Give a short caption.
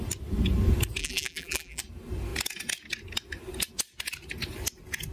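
Diecast metal toy police cars clinking and clicking against each other as they are handled, with irregular rattles and low knocks and rubbing from handling close to the microphone.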